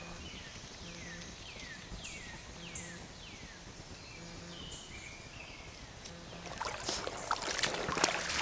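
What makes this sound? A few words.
water splashing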